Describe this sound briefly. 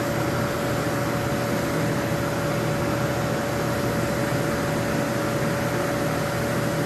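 Steady drone of an electric air-blowing motor.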